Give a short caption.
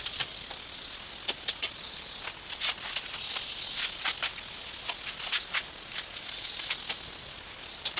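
Green corn husks crackling and tearing irregularly as ears of Silver Queen sweet corn are shucked by hand, with sharp snaps now and then.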